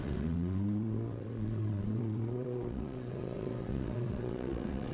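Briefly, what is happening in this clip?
Lamborghini Gallardo Super Trofeo race car's V10 engine heard from inside the cabin at low speed. The revs rise and fall repeatedly.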